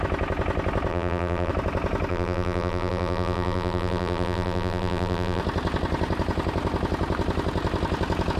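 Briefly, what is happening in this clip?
An engine running steadily with a fast, even beat.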